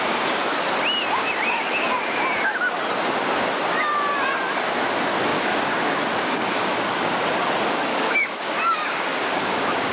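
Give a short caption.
Ocean surf breaking and washing in, a steady loud rush.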